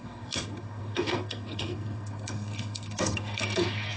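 A flat metal tool clicking and scraping against an amp's capacitor board as silicone-glued electrolytic filter capacitors are pried loose. A few sharp, uneven clicks, twice in quick succession about a second in and three more after three seconds, over a faint steady hum.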